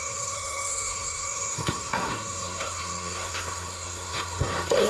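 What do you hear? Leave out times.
Electric hydraulic pump of a tube bender running with a steady whine and scattered metal clicks and knocks.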